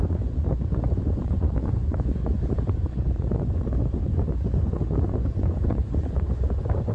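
Wind buffeting the microphone on the open deck of a ferry under way, a loud, continuous low rumble with irregular flutter, over the boat's own running noise.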